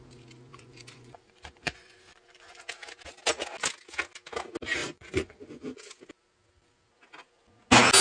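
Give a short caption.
Scattered clinks and knocks of small metal tools, spade bits and wire pegboard hooks, being handled and set down.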